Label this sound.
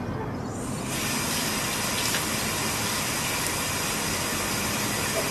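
running water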